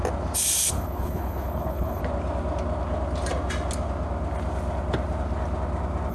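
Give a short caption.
Hand tools clicking and tapping against a Honda generator's plastic casing while screws are worked loose, over a steady low hum.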